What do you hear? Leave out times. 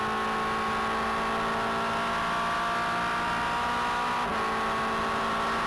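Onboard sound of a Formula Renault 2.0 race car's four-cylinder engine at racing speed, its note climbing through the gears with brief breaks at each gear change.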